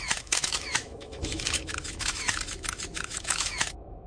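Camera shutters firing rapidly and irregularly, several clicks a second, like a crowd of press cameras. The sound stops abruptly near the end.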